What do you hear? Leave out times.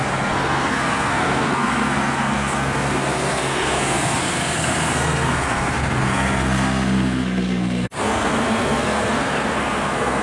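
Intercity buses and trucks driving past on a road.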